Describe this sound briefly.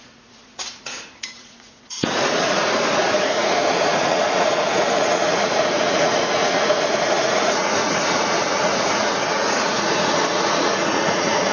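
A few light clicks.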